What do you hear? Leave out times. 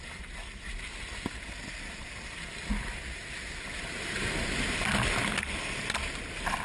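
Sea water sloshing and splashing in irregular short bursts at the shoreline where lava pours into the surf.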